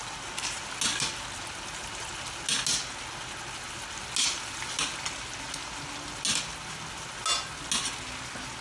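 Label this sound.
tongs and pan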